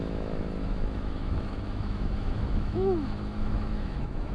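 Honda CB150X's single-cylinder engine running steadily at cruising speed, with heavy wind rumble on the helmet-mounted microphone. A short rising-and-falling tone sounds about three seconds in.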